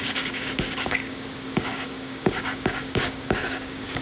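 Stylus tip tapping and sliding on a tablet's glass screen while handwriting: a string of light, sharp taps, about eight across the stretch, spaced unevenly.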